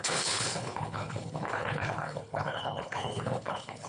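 Mutton gravy boiling in a steel kadai: a short hiss at the start, then irregular bubbling pops and gurgles that slowly get quieter.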